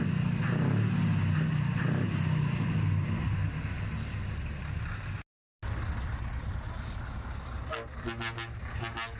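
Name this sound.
truck engine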